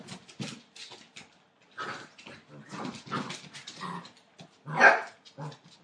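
Entlebucher Mountain Dog puppies play-fighting, giving short barks and growls in quick, irregular bursts, with one louder bark about five seconds in.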